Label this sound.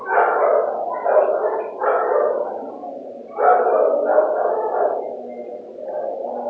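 dog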